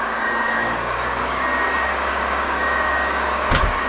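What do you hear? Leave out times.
A steady mechanical drone, like a machine or engine running, with faint whining tones that shift in pitch now and then.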